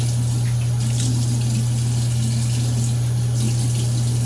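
Tap running water into a sink, an even hiss, over a steady low hum.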